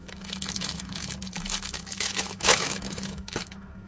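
Foil trading-card pack wrapper crinkling and tearing as it is opened by hand: a run of crackles, the loudest about two-thirds of the way through.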